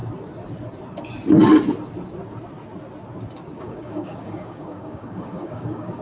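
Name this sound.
room noise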